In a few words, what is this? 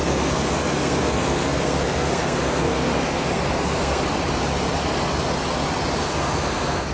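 machinery hum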